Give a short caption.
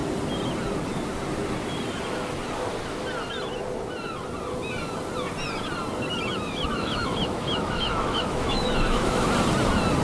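Surf breaking and washing over a shingle beach, with wind.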